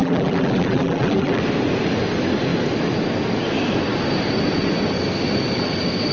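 Passenger train pulling into the station platform: a steady rumble of the carriages rolling past, with a high, steady squeal from the wheels or brakes starting about two and a half seconds in.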